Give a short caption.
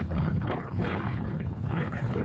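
Road traffic noise: engines of passing motorcycles and scooters, heard as an uneven roar that rises and falls.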